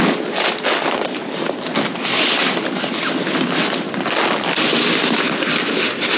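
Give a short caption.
Rustling and crinkling of a thick-material Umbrauto truck-bed air mattress being rolled up deflated and pushed into its carrying bag, with irregular crackles and scuffs throughout.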